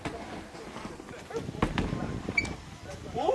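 BMX bike riding a wooden mini ramp: tyres rolling on the ramp surface, with a sharp thump about one and a half seconds in as the bike lands.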